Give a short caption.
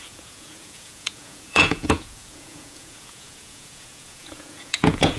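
Sharp clicks and clacks of metal pliers working a tape-wrapped Crosman 761XL air-gun valve assembly apart.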